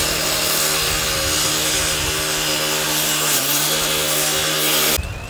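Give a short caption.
A two-stroke rescue cut-off saw cuts through a metal roller shutter.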